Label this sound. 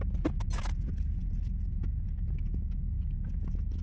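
hand tools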